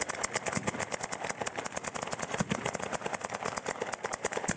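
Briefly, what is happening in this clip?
Ground-level firework barrage.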